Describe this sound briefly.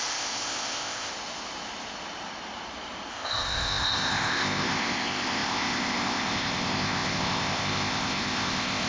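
Class 153 diesel railcar's underfloor engine ticking over.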